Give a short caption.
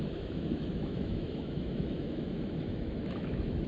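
Wind buffeting the microphone: a steady low rumble with no clear pitch.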